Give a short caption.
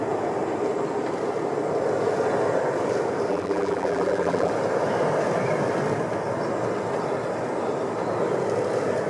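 Hurricane-force wind heard from inside a moored boat's cabin.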